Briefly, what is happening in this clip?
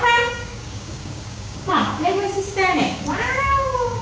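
Baby macaque giving high-pitched, meow-like cooing cries.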